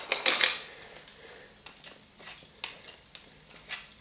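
A thin metal tool prodding and scraping at freshly poured bronze in a sand mould: light metallic clicks and scrapes, a quick cluster near the start, then a few single ticks spread out.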